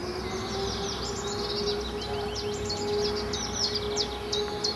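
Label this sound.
birds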